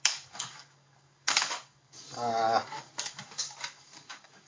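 Laptop keyboard's plastic retaining clips clicking and snapping loose as the keyboard of a Lenovo B50-80 is pried up out of its frame: a series of sharp clicks, with a short humming tone a little past two seconds in.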